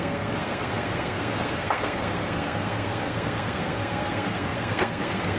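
Steady rush and hum of a commercial kitchen's ventilation, with a faint steady tone running through it. Two light clicks, about one and a half and four and a half seconds in.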